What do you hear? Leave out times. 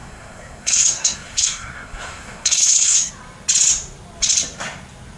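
Caged yuhina calling.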